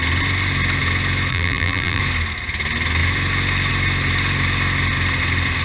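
3.5 hp Tecumseh single-cylinder lawnmower engine running on hydrogen-oxygen (HHO) gas from an electrolysis unit fed into its intake, with the blade turning. Its speed sags about two and a half seconds in, then picks back up to a steady run.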